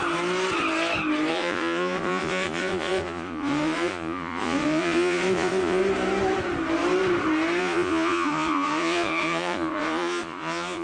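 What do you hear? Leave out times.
A car doing donuts: the engine held at high revs, its pitch wavering up and down as the throttle is worked, over the screech of spinning, smoking tyres.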